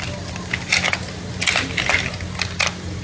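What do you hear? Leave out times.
Irregular sharp clicks and taps of drawing tools being picked up, set down and knocked against the drawing board as several hands color on paper.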